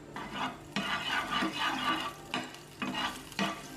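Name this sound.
frying pan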